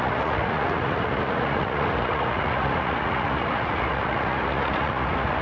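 Steady rush of wind over the microphone and road noise from a road bike riding at about 23 mph.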